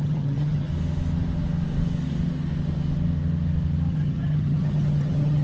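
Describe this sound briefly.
A motor vehicle engine idling.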